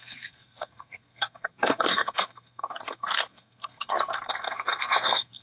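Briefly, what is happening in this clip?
Cardboard Topps Finest mini box being torn open by hand, with crinkling and crunching in short irregular bursts.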